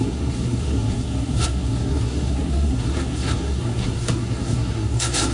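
Light clicks and scrapes of small parts being handled, a few spread out and a quick cluster near the end, over a steady low hum.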